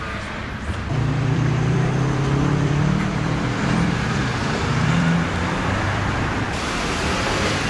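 Road traffic on a street: a motor vehicle's engine hums from about a second in, then gives way to a steady, wider rush of passing traffic near the end.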